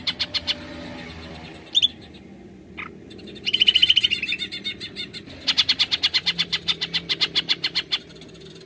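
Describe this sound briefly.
Male greater green leafbird (cucak ijo) singing in loud bursts of very fast, rattling trills and whistled notes.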